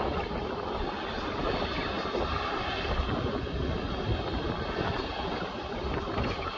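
Jet airliner engines running, a loud steady rumble with a faint high whine over it.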